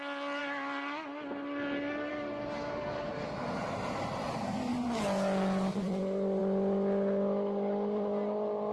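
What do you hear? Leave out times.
Racing engines at high revs on a road circuit.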